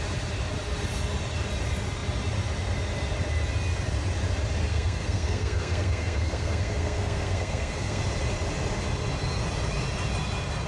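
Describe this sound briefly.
Double-stack intermodal freight cars rolling past on steel rails: a steady, heavy low rumble of wheels on track.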